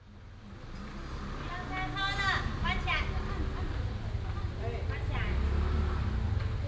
Wufeng Rd., Jiaoxi Township, Yilan County - In the pavilion
In the pavilion, Tourists and children